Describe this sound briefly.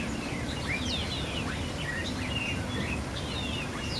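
Busy chorus of small birds chirping: many quick, high calls overlapping without a break.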